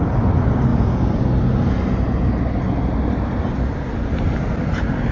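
Steady low rumble of road traffic, cars passing on a city street.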